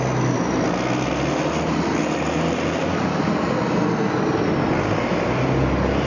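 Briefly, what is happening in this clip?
Copper-concentrate filtration plant machinery running, with the conveyor loading filter cake into a railway wagon: a loud, steady industrial drone with a low hum.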